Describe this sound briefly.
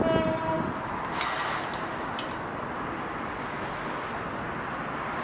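Train horn sounding.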